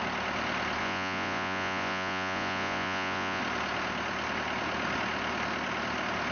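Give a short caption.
1991 Case 590 Construction King backhoe.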